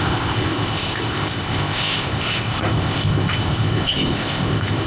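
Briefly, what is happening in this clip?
A hand kneading and pressing soft, oiled, risen yeast dough in a plastic bowl, giving sticky squelching and scattered short clicks and slaps against the bowl, over a steady low hum.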